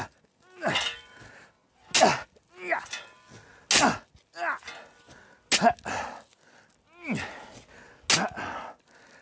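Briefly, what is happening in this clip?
Shovel digging into sandy soil.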